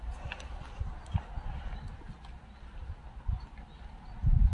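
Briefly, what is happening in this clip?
Handling noise as a raspberry plant is worked out of its plastic nursery pot.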